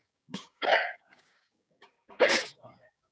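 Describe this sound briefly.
A person's short, forceful exhalations, sharp 'ha'-like bursts of breath, about five at irregular intervals. They are the breath let out to sell sword fakes with body tension.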